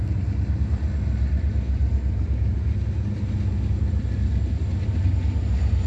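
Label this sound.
freight train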